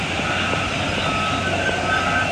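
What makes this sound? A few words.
backup alarm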